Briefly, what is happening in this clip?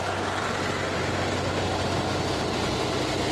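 Vintage tractor engines running as a procession of old tractors drives past one after another, the sound swelling and easing a little as each passes.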